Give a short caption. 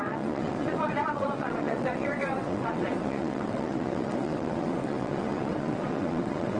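Steady airliner cabin noise, engine and air rumble.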